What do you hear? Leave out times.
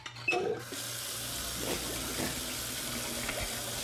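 Water running from a kitchen tap into a sink, with splashing.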